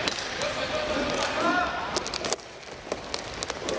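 Inline hockey game in an arena: spectators and players shouting over sharp clacks of sticks and the plastic puck on the court and boards. A quick run of clacks comes about two and a half seconds in, then the crowd noise drops away abruptly and only a few clicks are left.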